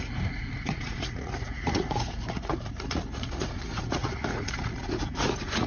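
Cardboard phone box being closed and handled: the inner box slid into its sleeve, with faint scraping and a few sharp taps.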